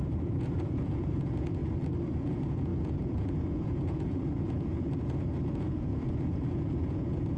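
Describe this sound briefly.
Boeing 777-300 heard from inside the cabin during its takeoff roll and liftoff: the twin turbofan engines running at takeoff thrust, a steady loud low noise that does not change.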